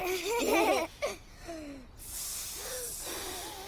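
Young children's voices giggling and laughing, with wavering pitch, over the first second or so, followed by a few short vocal sounds. A soft, steady hiss fills the second half.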